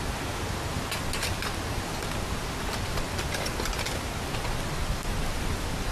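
Small campfire crackling: a few sharp pops and clicks, scattered irregularly over a faint steady hiss.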